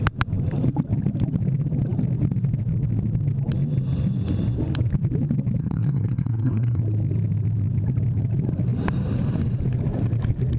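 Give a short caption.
Underwater sound on a scuba dive: a steady low rumble.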